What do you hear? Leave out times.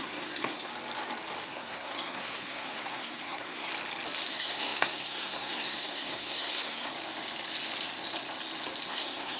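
Batter-coated chicken pieces deep-frying in hot oil in an aluminium kadai: a steady sizzle with fine crackling, stirred with a slotted spoon.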